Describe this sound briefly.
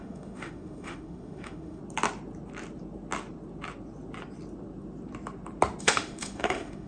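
Biting and chewing a big piece of Georgia white dirt (kaolin clay): irregular sharp, dry crunches, some louder than others.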